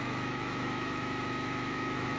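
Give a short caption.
Generator engine running steadily: a constant, even engine drone.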